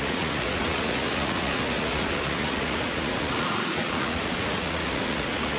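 Steady rush of running water at a water park: water streaming down a water slide and splashing into the pool below.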